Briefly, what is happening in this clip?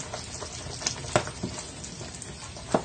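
Wooden spoon stirring creamy soup in a stainless steel pan, faint, with three light knocks of the spoon against the pan.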